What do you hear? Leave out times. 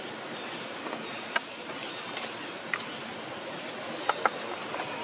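Outdoor background ambience.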